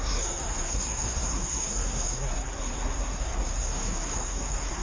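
Outdoor ambience: a steady high-pitched hiss with a low rumble underneath, and a short falling bird chirp about a third of a second in.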